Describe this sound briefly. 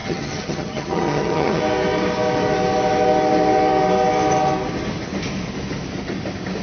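Freight train's covered hopper cars rolling past close by: a steady rumble of wheels on rail with clickety-clack over the joints.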